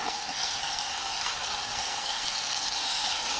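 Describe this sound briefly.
Steady sizzle of hot oil in a frying pan of fried fish, with a few light clicks of a fork against the pan.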